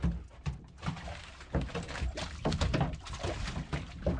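A large gaffed jack landing on a fiberglass boat deck and thrashing, giving an irregular run of heavy thumps and slaps of its body and tail against the deck.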